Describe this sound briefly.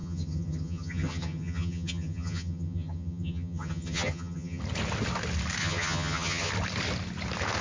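Hands groping and sloshing in shallow mud and water, making wet squelches, trickles and small splashes, over a steady low hum.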